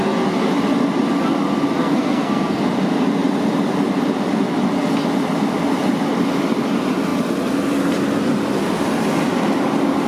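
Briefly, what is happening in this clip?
Fire engine running its pump to feed a hose line: a loud, steady mechanical drone with a constant hum.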